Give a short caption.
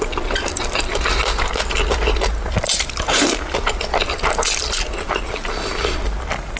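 Close-miked eating sounds of sauced noodles with peppers: steady wet chewing and biting, with frequent short smacks and clicks of the mouth.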